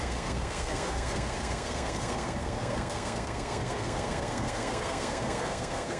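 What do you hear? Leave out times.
Heavy thunderstorm rain pounding on a vehicle.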